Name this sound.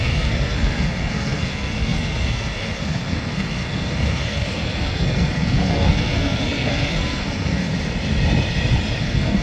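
freight train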